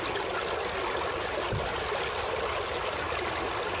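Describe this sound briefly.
Shallow river water flowing and splashing over a submerged stone weir, a steady rushing babble.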